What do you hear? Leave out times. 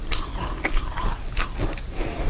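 Close-up eating sounds of a pink frozen block coated in green powder being bitten and chewed: irregular crisp crunches and crackles with chewing between them.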